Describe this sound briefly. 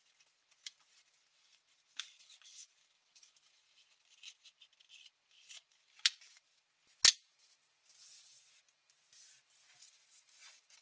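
A square of origami paper being folded and creased by hand: scattered dry crackles and rustles of the sheet.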